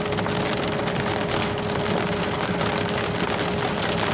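Light rain tapping on a vehicle's windshield, heard from inside the cabin over a steady low rumble and a constant hum.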